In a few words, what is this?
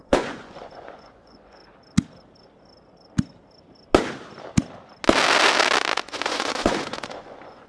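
fireworks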